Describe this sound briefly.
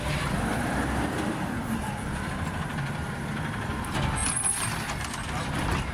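Garbage truck's diesel engine revving hard and loud, driving the packer hydraulics, with short sharp hisses and clanks over it.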